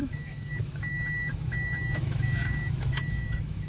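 A car's reverse-gear warning beeper sounding inside the cabin, a steady high beep repeating about every 0.7 s, the sign that the car is in reverse. Under it runs the low rumble of the engine and tyres as the car drives backwards, with a single click about three seconds in.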